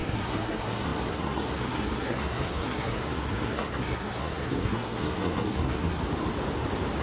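Ocean surf breaking and washing up a sandy beach: a steady rushing noise with no let-up.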